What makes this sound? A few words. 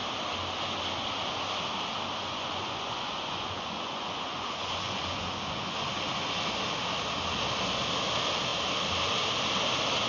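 ocean waves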